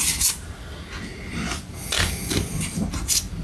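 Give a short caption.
Trading cards slid one by one off a hand-held stack: a handful of short, papery swishes and flicks.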